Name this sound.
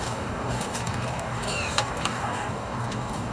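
bird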